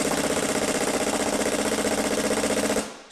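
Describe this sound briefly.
Pneumatic impact wrench hammering on the cylinder-head bolts of a Volvo T6 straight-six engine.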